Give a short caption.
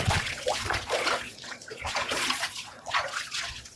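Hands scooping water from a pool and splashing it onto a face, again and again: irregular splashes and trickles of water falling back into the pool.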